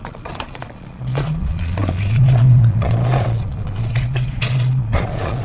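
A big truck going by, heard through an open window: a low, steady engine rumble that builds about a second in, is loudest around the middle and is still going at the end. Light taps and rustles of cardstock being handled come before it.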